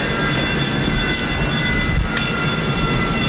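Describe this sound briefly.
Airliner jet engines winding down after shutdown at the gate.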